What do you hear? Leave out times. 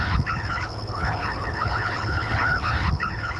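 A large flock of snow geese calling, many short high-pitched honks overlapping into a continuous chorus.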